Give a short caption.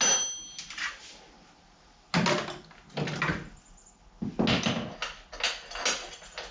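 Hand tools and metal parts clinking, knocking and clattering at irregular intervals, with a tool chest being rummaged, while a motorcycle's rear wheel is taken off.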